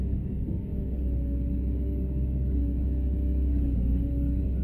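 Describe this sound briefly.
Liebherr R926 Compact excavator running steadily as it works its bucket through soil, heard from inside the cab: a continuous low engine hum with higher tones that shift and break as the arm and bucket move.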